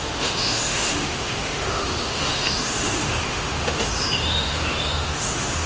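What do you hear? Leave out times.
Small birds chirping and singing in short, gliding phrases on and off, over a faint steady low hum, with a few soft clicks.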